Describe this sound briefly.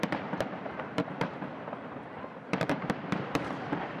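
Aerial fireworks shells bursting in quick succession: many sharp bangs over a continuous wash of crackle and echo.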